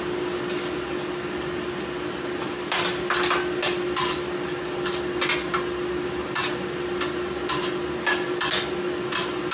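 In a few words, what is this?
kitchen utensils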